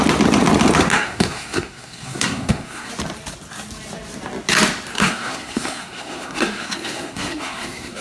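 Cardboard being handled: the flaps of a shipping box and the boxed drone inside rustle and scrape against each other, with scattered clicks and knocks. A dense scraping stretch opens the sound, and two loud sharp knocks about half a second apart come a little past halfway through.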